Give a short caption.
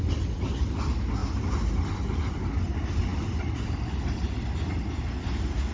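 Freight train wagons rolling past on the rails.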